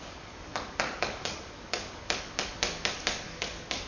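Chalk writing on a chalkboard: a quick, uneven run of sharp taps and short scrapes as numbers are written, starting about a second in.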